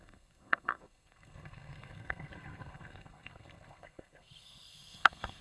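Scuba diver breathing through a regulator underwater: a long low bubbling exhale, then a hissing inhale. There are two sharp knocks about half a second in and a loud one during the inhale.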